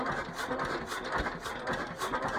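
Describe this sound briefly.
1925 Hein 18 hp single-cylinder marine hot-bulb engine running, with an even, steady beat of sharp knocks and the clatter of its chain drive.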